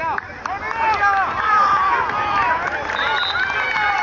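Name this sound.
voices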